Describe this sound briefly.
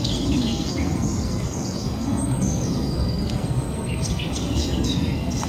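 Several songbirds chirping and singing continuously, many short trills and calls overlapping, over a steady low background rumble.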